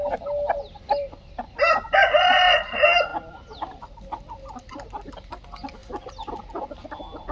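A desi rooster crows once, about two seconds in, over chickens clucking and chirping throughout.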